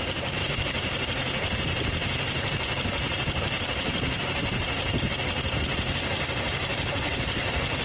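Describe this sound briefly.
2005 Chevrolet Silverado's 4.3-litre V6 running steadily at idle under the hood with one cylinder's ignition wire pulled off for a spark test, so three cylinders are misfiring.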